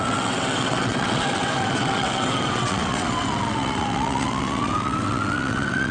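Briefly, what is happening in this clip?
Sirens of an emergency doctor car and an ambulance on a call.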